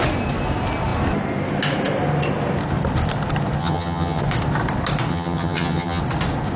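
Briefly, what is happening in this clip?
Typing on a computer keyboard: irregular key clicks over a steady low room hum.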